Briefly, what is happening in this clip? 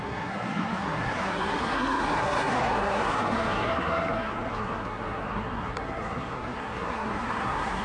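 Road traffic passing.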